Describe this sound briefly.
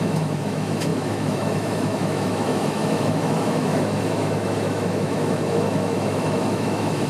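Bombardier Dash 8-100 turboprop engine and propeller running at low power while the aircraft taxis after landing, heard inside the cabin beside the engine: a steady drone with a low hum and a faint high whine.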